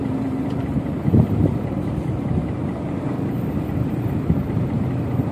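Steady low engine rumble, with a few louder knocks about one and a half seconds in.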